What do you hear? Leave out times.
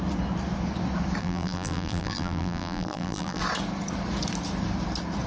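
A person chewing a mouthful of soft puto (steamed rice cake) with grated coconut, with faint mouth clicks, over a steady low hum.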